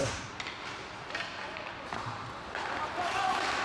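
Ice hockey game sounds in a rink's hall: a steady hiss of arena noise with about five sharp clacks of sticks on the puck spread through it, and faint distant voices near the end.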